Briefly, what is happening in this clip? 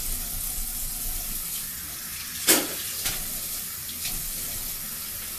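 Bathroom sink tap running steadily, with a few sharp knocks around the basin.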